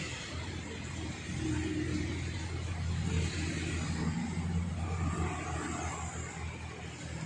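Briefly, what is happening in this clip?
Heavy rain pouring steadily.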